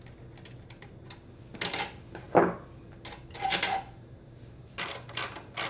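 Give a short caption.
Light metallic clicks and taps from a socket wrench working the nuts and bolts that hold a tiller's handle assembly.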